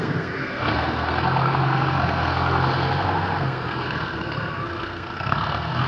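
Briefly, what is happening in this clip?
Backhoe loader's diesel engine running and revving up and down in spells as it works, with a reversing alarm beeping in short runs several times.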